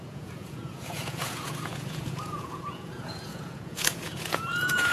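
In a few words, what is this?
monkey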